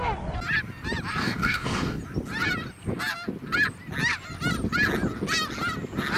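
A flock of snow geese honking, many calls overlapping in quick succession. The calls begin about half a second in and thin out near the end.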